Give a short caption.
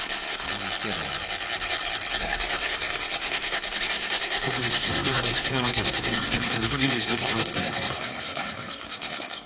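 Metal chak-pur funnels being rasped, a rod drawn along the ridged funnel to trickle coloured sand onto a sand mandala: a fast, continuous rasping.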